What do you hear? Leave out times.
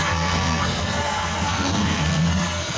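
Model train running on a layout: a steady low hum with faint steady whine tones.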